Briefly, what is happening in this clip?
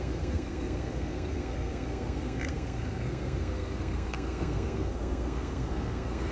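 Steady low machinery drone with a faint hum, even and unchanging throughout.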